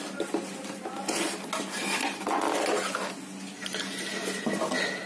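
Cardboard box being opened by hand: scattered light clicks and taps from the flaps and box, with a longer scraping rustle near the middle as the lid is pulled open.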